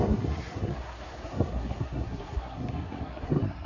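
Wind rumbling on the microphone, with a few soft thuds.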